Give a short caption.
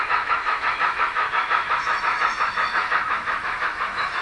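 Sound decoder of a Roco H0 model DB class 86 steam locomotive playing fast, even steam chuffs as the model runs.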